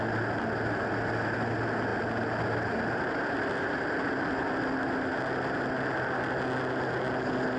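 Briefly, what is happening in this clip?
Onboard sound of an Airfield 1400mm T-28 RC warbird in flight: its electric motor and propeller whine steadily.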